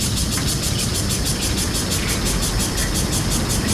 三和海濱公園, Taimali Township - in the Park
Birdsong, Cicadas sound, Traffic Sound, Very hot weather
Zoom H2n MS+XY